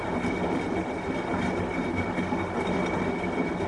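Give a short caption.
Front-loading washing machine running.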